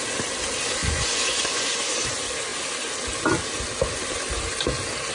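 Raw chicken breast pieces sizzling steadily in hot oil in a stainless steel pot, stirred with a wooden spatula that knocks sharply against the pot a few times in the second half.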